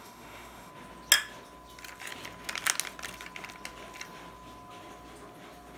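Kitchen handling noises as a spice container and utensils are set down and moved around the mixing bowl: one sharp click about a second in, then a quick flurry of small clicks and taps about two and a half seconds in. A faint steady high hum sits underneath.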